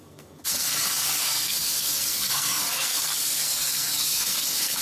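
Kitchen tap turned on suddenly under a second in, with water running steadily into a stainless-steel sink and splashing over hands.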